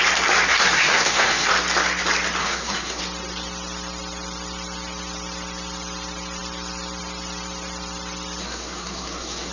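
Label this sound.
applause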